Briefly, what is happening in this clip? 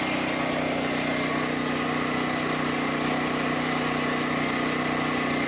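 DuroMax XP13000EH portable generator's gasoline engine running steadily with no load, its fuel selector switch bypassed.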